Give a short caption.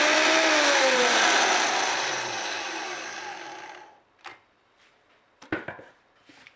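Vitamix blender running, blending soaked cashews and water into a thick cream.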